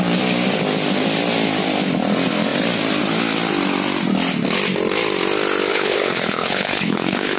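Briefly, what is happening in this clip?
Dirt bike engine running hard on a trail, its note rising and falling several times as the throttle is worked, with scattered knocks and rattles.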